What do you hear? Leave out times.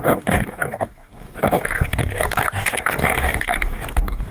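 Water sloshing and splashing around a waterproof action camera as it dips through the surface, in irregular bursts with knocks against the housing.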